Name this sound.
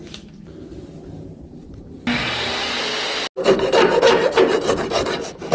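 hand file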